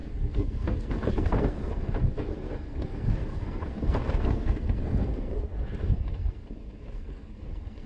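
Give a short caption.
Electric mountain bike riding down a rocky dirt singletrack, heard from a body-mounted camera: wind rumbling on the microphone, tyres on dirt and stones, and the bike knocking and rattling over the bumps.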